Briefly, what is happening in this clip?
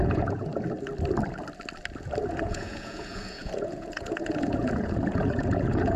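Scuba diver breathing through a regulator underwater, heard through the camera housing.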